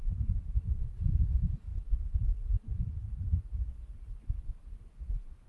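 Wind buffeting the camera microphone on an exposed mountain summit: an uneven low rumble that gusts up and down.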